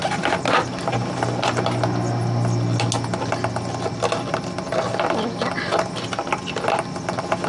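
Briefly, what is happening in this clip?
Irregular plastic clicks and rattles from handling a windshield washer pump, its wiring connector and the plastic washer fluid reservoir as the pump is slid into place.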